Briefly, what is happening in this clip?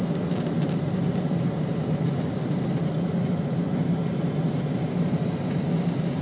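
Boeing 777 airliner in cruise, heard inside the cabin: a steady, low drone of engines and rushing air that stays even throughout.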